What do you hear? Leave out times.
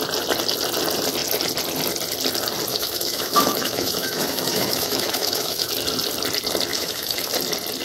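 Chicken curry gravy simmering in a pan: a faint, steady bubbling and sizzling.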